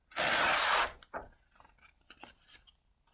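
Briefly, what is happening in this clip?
A picture-book page being turned.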